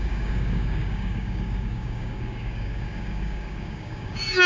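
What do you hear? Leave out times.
Merseyrail electric train running with its wheels clicking over rail joints, sounding its horn.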